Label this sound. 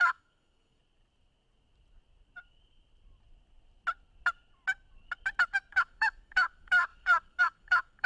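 turkey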